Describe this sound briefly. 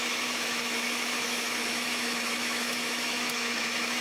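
Small electric kitchen appliance motor running with a steady whine.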